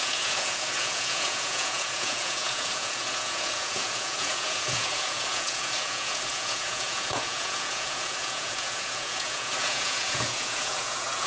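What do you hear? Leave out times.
Ground meat with chopped green onion sizzling steadily as it sautés in a pot, stirred with a silicone spatula.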